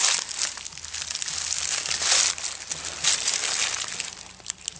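Footsteps crunching and rustling through dry fallen leaves, a series of irregular crunches.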